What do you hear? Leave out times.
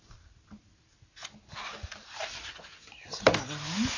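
Sheets of decorative paper being handled and turned over, with soft rustles and light taps.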